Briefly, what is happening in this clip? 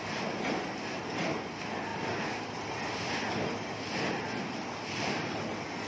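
Heavy construction machinery running steadily and loudly, a dense rumbling noise with irregular small knocks through it, during tremie concreting of a bored pile.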